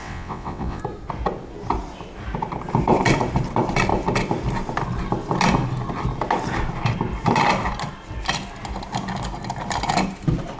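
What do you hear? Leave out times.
Screwdriver backing out the metal mounting screws of a wall light switch: faint, irregular clicks and scrapes as the screws turn and the switch yoke loosens in the box.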